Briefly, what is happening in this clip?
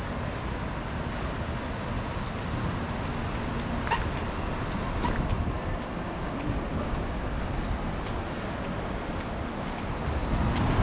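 City street traffic noise.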